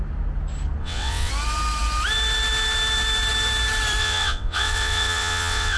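Milwaukee power drill drilling a bolt hole: it spins up with a rising whine, runs at a steady pitch, stops briefly, then runs again for about another second before stopping.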